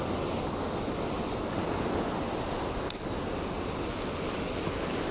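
Ocean surf washing up over the sand as a steady rush, with a single sharp click a little past the middle.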